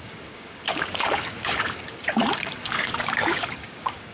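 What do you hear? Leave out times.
A hooked fish splashing and thrashing at the water's surface as it is reeled in to the bank.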